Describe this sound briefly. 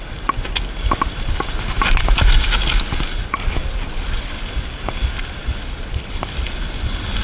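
Mountain bike riding fast down a dirt trail: tyre noise with the bike rattling and knocking over bumps.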